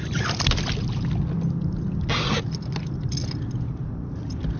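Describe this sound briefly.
Water sloshing around a plastic kayak, over a steady low rumble.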